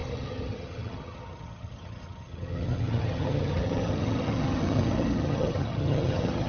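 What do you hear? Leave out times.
Suzuki Jimny JA11's small three-cylinder turbo engine, revving up and easing off again and again as it crawls under load up and down steep dirt mounds.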